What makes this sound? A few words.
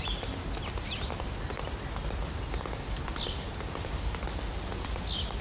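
footsteps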